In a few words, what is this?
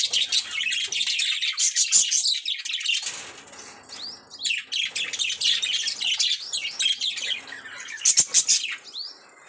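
budgerigar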